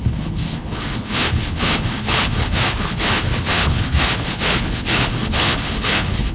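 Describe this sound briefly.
Hands shaping a round of scone dough on a flour-dusted wooden board, cupping and pressing its edges: quick repeated rubbing strokes of skin on floury dough.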